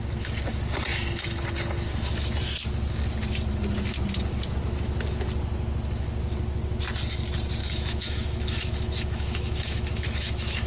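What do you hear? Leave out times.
Car engine idling with a steady low hum, heard from inside the cabin, under frequent rustling, scraping and small clinks of someone rummaging through a handbag.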